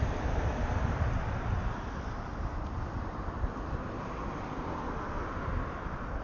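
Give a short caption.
Steady wind noise on the microphone of a camera on a moving bicycle, mixed with the tyre noise of cars and a camper van passing on the road alongside.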